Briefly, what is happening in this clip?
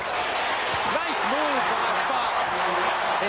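Large arena crowd noise, many voices cheering and shouting at once, with a basketball being dribbled on a hardwood court.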